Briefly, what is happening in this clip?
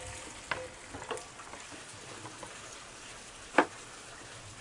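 A large cleaver chopping vegetables on a wooden board.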